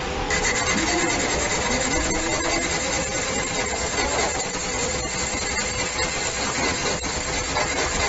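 A stick of hard Nitram charcoal scratching across coarse-textured watercolour paper as a patch is shaded in quick back-and-forth strokes, about four a second. It starts about half a second in.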